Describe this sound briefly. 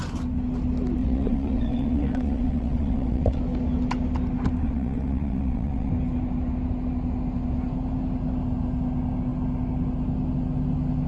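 A heavy truck engine running steadily at idle with a constant droning hum.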